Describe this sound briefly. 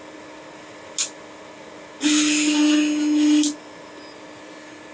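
Orcinus 3D printer running quad gantry leveling.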